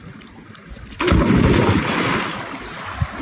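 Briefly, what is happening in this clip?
A person diving into a swimming pool.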